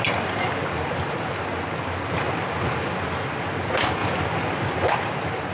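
Two loud, sharp cracks about a second apart, past the middle, after a lighter click just after the start, over a steady hiss.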